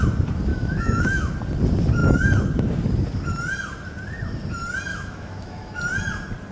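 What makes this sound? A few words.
bird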